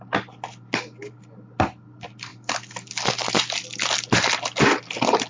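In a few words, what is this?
card pack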